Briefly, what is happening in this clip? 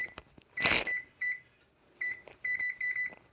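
Electric range's control panel beeping with each key press as the oven timer is set. The beeps are short and high-pitched: a few single ones.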